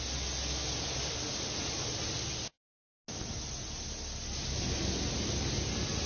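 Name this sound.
background noise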